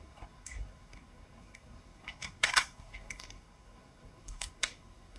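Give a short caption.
Handling sounds of a plastic wall switch panel being wired with a screwdriver: scattered small clicks, taps and plastic knocks.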